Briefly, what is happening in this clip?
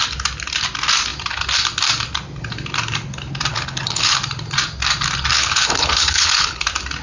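4×4 Rubik's cube being turned rapidly by hand: a continuous clatter of plastic layers clicking as they turn, broken by a few short pauses.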